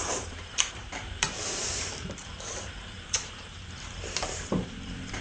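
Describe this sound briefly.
Eating sounds: noodle soup being slurped and chewed, with scattered clicks of metal spoons and forks against ceramic bowls.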